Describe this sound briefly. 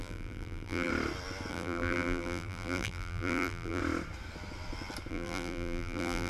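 KTM enduro dirt bike engine being ridden.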